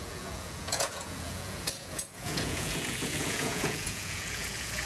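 Mutton karahi sizzling in a steel wok over a gas burner, a steady hiss, with two sharp metal clinks in the first two seconds. The sound drops out briefly a little after two seconds, then the hiss returns fuller.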